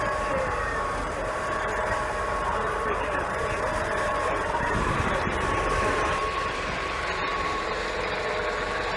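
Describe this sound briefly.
Two solar-powered electric outboard motors driving a pontoon ferry, running steadily with a constant whine over the rush of churned water.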